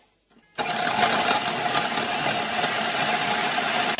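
Electric food processor starting up about a second in and running steadily with a constant motor whine as its blade purees tomato and a garlic clove; the sound breaks off for an instant near the end.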